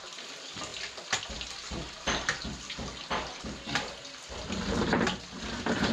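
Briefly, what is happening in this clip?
Water splashing and running.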